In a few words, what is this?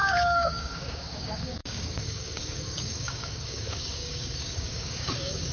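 rooster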